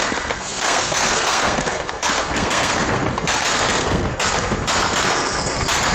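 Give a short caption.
New Year's fireworks, many going off at once.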